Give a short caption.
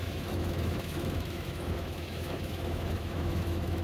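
International Harvester 321 combine harvester driving along a gravel track, its engine and machinery giving a steady, loud low drone, heard from the driver's platform.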